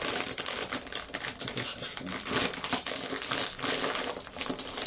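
Plastic snack packaging crinkling and crackling as it is handled and worked open, with many sharp crackles throughout.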